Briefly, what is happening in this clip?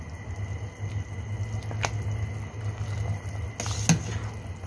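A pot of soup at a rolling boil, bubbling and spattering steadily over a low, even hum. A few sharp clicks stand out.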